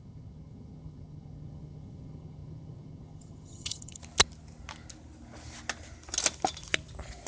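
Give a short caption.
Cessna light aircraft's piston engine droning overhead as a steady low hum.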